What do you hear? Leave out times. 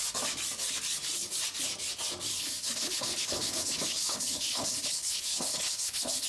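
A forged spring-steel sword blade being sanded by hand with abrasive paper, in quick back-and-forth rubbing strokes.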